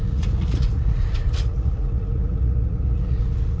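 John Deere 9300 tractor's diesel engine idling steadily: a low, even rumble with a constant hum.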